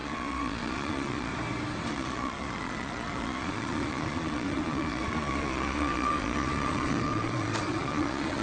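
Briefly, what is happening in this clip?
Doosan forklift's engine running steadily.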